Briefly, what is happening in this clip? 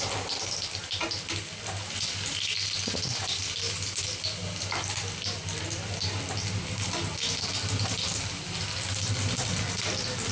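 Vegetable chops (boiled beetroot, carrot and potato cutlets) shallow-frying in oil over a medium gas flame, a steady sizzling hiss with crackles.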